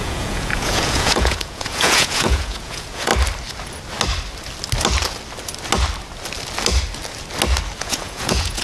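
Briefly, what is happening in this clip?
Chopping into a pine log with a Reapr Tac Bowie knife.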